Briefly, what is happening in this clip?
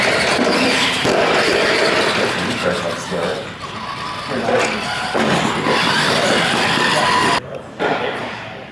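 Radio-controlled monster trucks racing side by side on a hard floor: motors whining and tyres squealing, with a few sharp knocks as they hit a wooden jump ramp and land.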